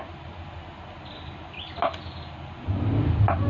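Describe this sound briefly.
Kitchen knife cutting through blocks of tempeh and knocking on a wooden cutting board.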